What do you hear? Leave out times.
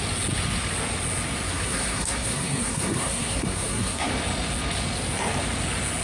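Construction-site ambience.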